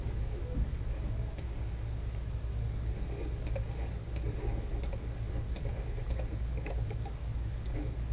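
Computer mouse clicking about seven times at irregular intervals over a steady low hum.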